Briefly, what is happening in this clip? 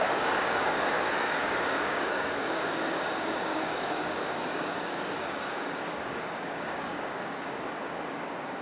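Melbourne E-class low-floor tram running on its rails as it passes and moves away, its sound fading steadily, with a steady high-pitched whine over it.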